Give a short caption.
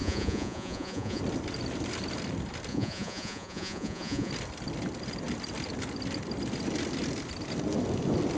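Bicycle rolling over a brick-paved street, heard from a camera mounted on the bike: a steady rumble of the tyres on the pavers with small rattles from the bike.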